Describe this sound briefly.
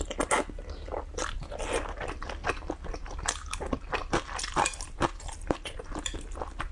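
Close-miked eating of wide mianpi noodles: slurping strips of noodle and chewing, a dense, irregular run of short mouth clicks and smacks.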